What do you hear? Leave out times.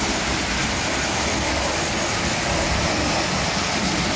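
Tinplate 0 gauge model train running steadily on tinplate track: a homemade rod-drive electric locomotive pulling a string of tin tank wagons, a continuous even running noise of wheels on the rails.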